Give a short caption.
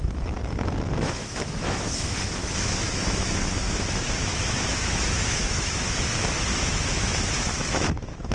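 Jump-plane cabin noise.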